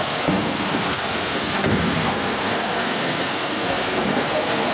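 Kayak paddles splashing and water churning in an indoor pool hall, blending into a steady wash of water noise.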